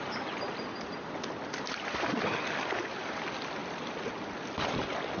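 Water splashing out of an inflatable boat tipped up on its side, over the steady rush of a river. Sharper splashes and knocks come about one and a half to two and a half seconds in and again near the end.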